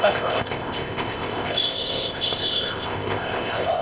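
Busy street noise with crowd voices, and a vehicle horn honking twice in short high-pitched blasts about two seconds in.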